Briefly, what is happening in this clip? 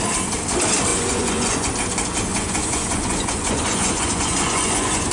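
Hydraulic excavator's diesel engine running steadily under load while its hydraulic pulverizer attachment works through rebar and concrete rubble, with continual rattling and knocking.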